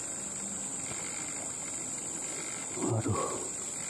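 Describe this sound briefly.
Steady high-pitched drone of insects.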